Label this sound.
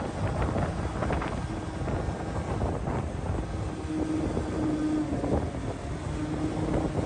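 dump truck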